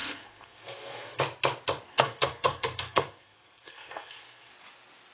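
A run of light, quick clicking taps, about five a second for some two seconds, from a small wire whisk knocking against a plastic pitcher of coloured soap batter.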